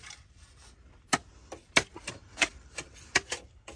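A run of sharp knocks and clicks, about two a second and unevenly spaced, starting about one and a half seconds in.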